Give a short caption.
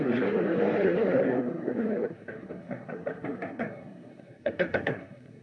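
Old black-and-white film soundtrack played back.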